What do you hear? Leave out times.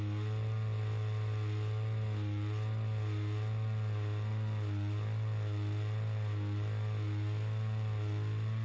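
AGM 30cc single-cylinder two-stroke petrol engine of a large radio-control model plane running steadily in flight, heard loud and close from a camera mounted on the airframe, its pitch wavering slightly with the throttle.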